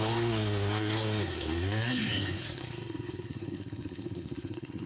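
Single-cylinder enduro motorcycle engine revving, easing off, revving briefly again about two seconds in, then dropping to a low steady putter for the rest.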